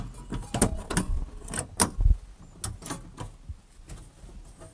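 Clicks and knocks of camper cabinet panels and their round knob latches being closed and worked, with a dull low thump a little after two seconds in.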